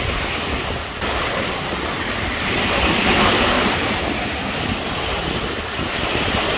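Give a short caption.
Wind buffeting the microphone over the wash of waves on the shore.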